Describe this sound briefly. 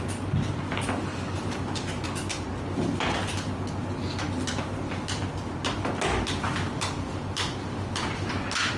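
Chalk on a chalkboard: a string of sharp taps and clicks as numbers and tick marks are written.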